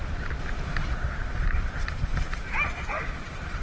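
A dog gives a couple of short yelps about three seconds in, over a steady low rumble from riding along the gravel track.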